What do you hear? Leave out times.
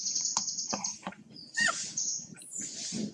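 Long-tailed macaques with nursing infants.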